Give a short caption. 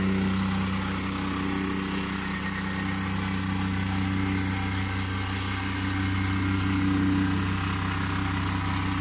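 Small petrol engine of a vibratory plate compactor running steadily at working speed as the plate compacts the base.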